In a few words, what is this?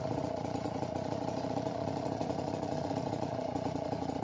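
chainsaw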